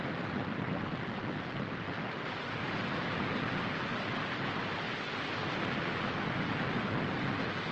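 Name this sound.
waterfall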